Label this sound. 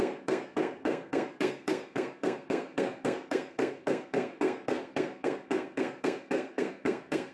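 tap-down hammer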